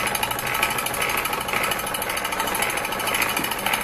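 Bowman M101 model stationary steam engine running smoothly under steam, with a fast, even mechanical beat and a regular pulse about twice a second.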